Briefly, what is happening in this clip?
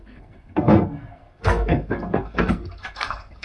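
Knocks, bumps and scrapes of someone climbing up through an attic access opening. After a near-quiet start there is a single knock.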